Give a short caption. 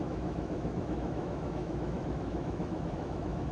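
Cabin noise inside a CRRC-built MBTA Orange Line subway car in motion: a steady rumble of the train running on the rails.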